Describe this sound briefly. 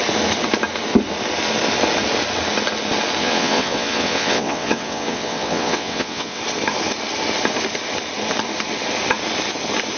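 Slices of raw beef tongue sizzling on a hot griddle: a steady frying hiss with scattered pops and crackles.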